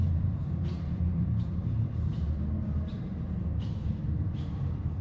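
Footsteps on a wooden floor, about one step every 0.7 seconds, over a steady low rumble.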